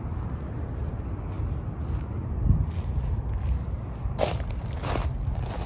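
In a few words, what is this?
footsteps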